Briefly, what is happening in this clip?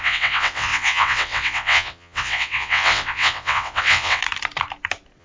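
Fast typing on an Epomaker SK64S mechanical keyboard with lubed Gateron Black linear switches.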